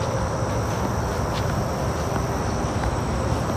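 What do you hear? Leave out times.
Insects singing in a steady, high-pitched chorus over a low, even rumble.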